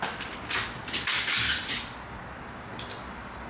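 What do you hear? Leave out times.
Scattered knocks, clinks and short scrapes of hand tools being handled.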